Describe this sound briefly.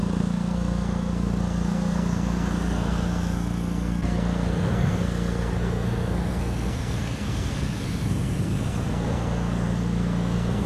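Pressure washer running steadily, its motor humming under the hiss of the water spray as it rinses a truck.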